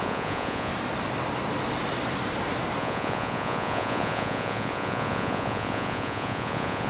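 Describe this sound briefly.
Steady road traffic going by.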